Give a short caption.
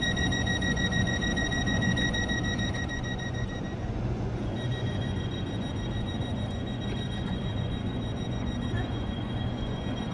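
SBB electric locomotives running over the points of a busy station throat.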